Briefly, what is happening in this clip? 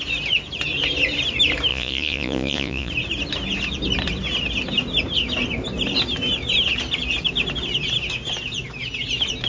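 A flock of young broiler chicks peeping without a break, many short high chirps overlapping, over a low steady hum.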